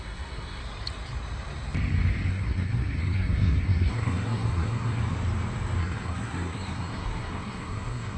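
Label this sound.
outdoor ambience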